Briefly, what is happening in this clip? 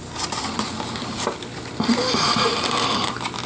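Mostly near silence, with faint rustles and a few small clicks as a paper instruction booklet is handled and its pages turned.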